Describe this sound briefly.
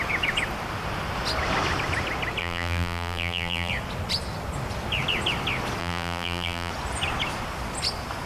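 Birds chirping and singing again and again in short calls and fast trills of repeated notes, over a steady rushing wash of surf breaking on the beach.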